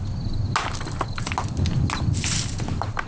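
Loose rocks knocked off a basalt cliff clattering down the rock face: a few sharp, separate knocks spread over a couple of seconds over a low rumble.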